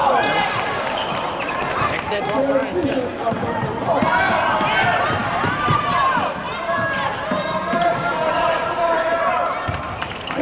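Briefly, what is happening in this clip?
Live basketball play on a hardwood court: the ball bouncing and thudding, under continual shouts and chatter from players and spectators.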